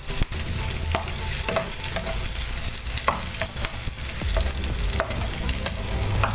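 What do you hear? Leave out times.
Chopped red onion and garlic sizzling in hot oil in a frying pan, with a steady hiss and frequent sharp clicks of a spatula stirring and scraping against the pan.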